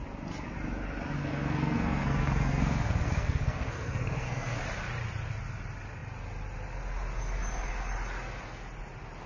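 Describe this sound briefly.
Street traffic: cars and motorcycles passing on a town street, with several vehicles going by in turn.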